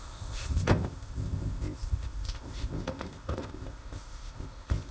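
Knocks and clicks of a steel wheel and tire being handled against the van's hub: a loud knock about a second in, a scatter of lighter clicks and taps in the middle, and another knock near the end.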